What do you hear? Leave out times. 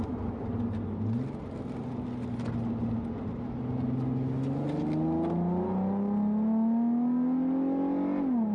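Nissan 350Z's 3.5-litre V6 with an aftermarket catback exhaust, heard from inside the cabin at track speed.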